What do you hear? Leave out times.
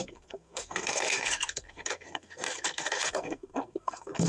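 A cardboard trading-card box being pulled open and its stack of card packs slid out and set down.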